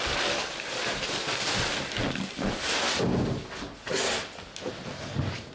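Plastic bag rustling in several loud bursts, with a few light thuds.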